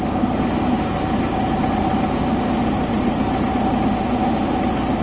Sound effects > Vehicles
final bus 10
bus, hervanta